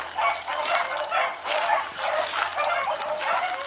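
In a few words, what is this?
beagles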